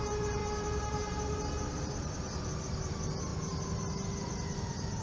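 A siren sounding one long tone that slowly drops in pitch, over a steady high-pitched insect trill.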